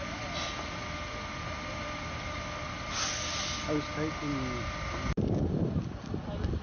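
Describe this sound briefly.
Steady engine idling.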